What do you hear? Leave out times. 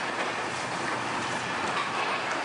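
Liebherr R974B HD-EW high-reach demolition excavator working at the top of a concrete building: a loud, steady run of engine and hydraulic noise, with scattered cracks and clatter as concrete is broken and debris falls.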